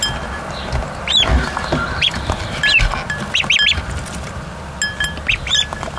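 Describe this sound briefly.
Ducklings peeping.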